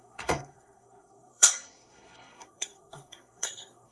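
A metal spoon clinking against a stainless steel mixing bowl and a small dish as seasoning is spooned in. There is one sharp, ringing clink about one and a half seconds in, then several lighter taps and clicks.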